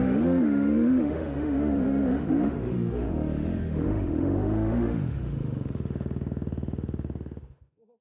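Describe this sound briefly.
Enduro dirt bike engines running and revving up and down as the bikes ride a muddy forest trail.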